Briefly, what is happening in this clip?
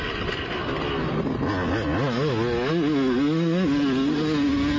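Yamaha YZ two-stroke motocross bike ridden flat out from on board, its engine revving hard.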